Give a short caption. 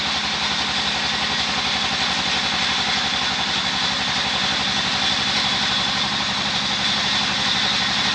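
Sawmill band saw and its drive running steadily: a loud, even machine hum with a constant high whine.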